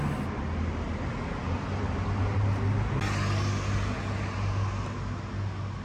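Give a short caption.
Road traffic noise: a steady rumble of passing vehicles with a low engine hum.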